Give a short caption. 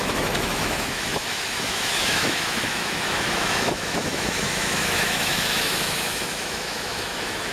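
Road noise heard from inside a vehicle driving on a wet road in the rain.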